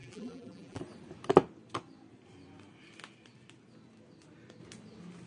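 Clear plastic wrapping on a fruit basket crinkling and crackling as hands twist and pull it. A few sharp crackles come between one and two seconds in, the loudest about one and a half seconds in, then lighter ticking rustles.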